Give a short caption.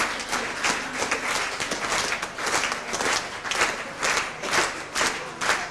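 Theatre audience applauding a curtain call.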